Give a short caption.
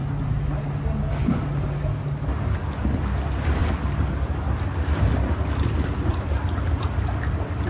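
A motor running with a steady low hum.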